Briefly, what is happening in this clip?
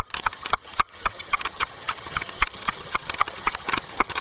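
Pestle pounding chilies in a small mortar.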